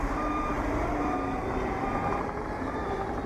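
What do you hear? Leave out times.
Heavy diesel construction machinery running under varying load, its engine pitch shifting up and down over a deep rumble.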